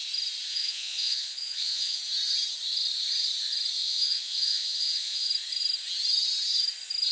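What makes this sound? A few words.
insects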